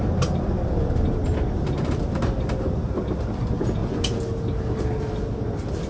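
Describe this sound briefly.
City bus driving, heard from the driver's seat: a steady engine and road rumble with a faint whine, and a few sharp clicks or rattles.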